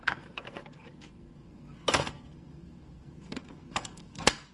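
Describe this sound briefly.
Plastic clicks and taps from handling a Nemonic thermal label printer: its lid popped open and the paper roll taken out of the compartment.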